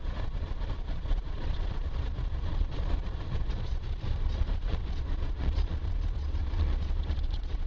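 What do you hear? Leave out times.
Land Rover 4x4 driving along a rough green lane.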